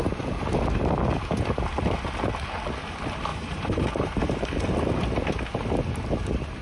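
A vehicle rolling along slowly with a steady low rumble and irregular knocks and rattles, and wind buffeting the microphone.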